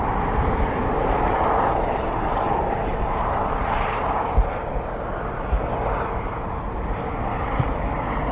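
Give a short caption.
Airbus EC135 helicopter in flight as it climbs away.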